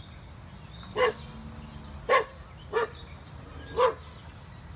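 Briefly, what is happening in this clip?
A dog barking repeatedly.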